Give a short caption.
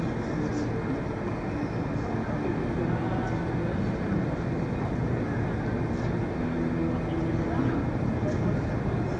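Steady rumbling room noise of a large indoor hall, with indistinct voices mixed in and a few faint clicks.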